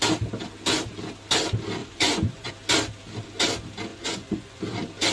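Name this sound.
hand plane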